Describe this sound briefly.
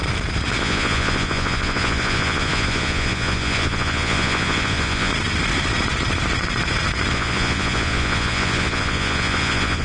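Bell 206B3 JetRanger helicopter in cruise flight, heard from the rear seat: steady rotor and turbine noise, a heavy low rumble with a thin high whine on top.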